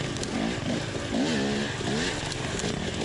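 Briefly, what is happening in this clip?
Off-road dirt bike engine revving up and down as it is ridden hard along a trail, its pitch rising and falling continually.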